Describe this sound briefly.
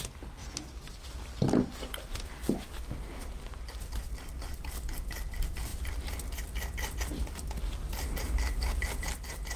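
A brush scrubbing caked dirt out of a vintage 1950s Wahl barber clipper's head, in rapid strokes with a few short pauses, and light knocks and clinks of the metal clipper parts being handled.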